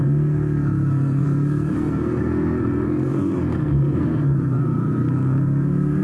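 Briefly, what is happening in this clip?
Small motorcycle engine running under way.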